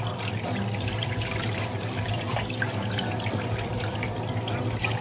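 Water trickling and splashing in a pedicure spa foot basin, over a steady low hum.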